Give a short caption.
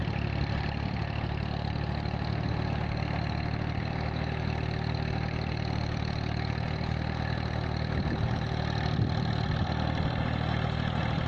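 Massey Ferguson 240 tractor's three-cylinder diesel engine running steadily under load as it pulls a plank leveller through a flooded rice paddy.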